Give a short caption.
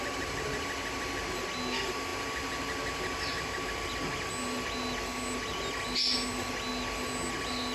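Creality Ender 3 3D printer printing: stepper motors whirring in shifting tones as the print head and bed move, over a steady fan hum.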